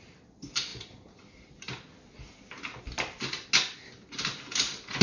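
Plastic clicks as the torsion winding mechanism of a toy model catapult is cranked by hand: short, sharp clicks at an uneven pace, coming more often in the second half.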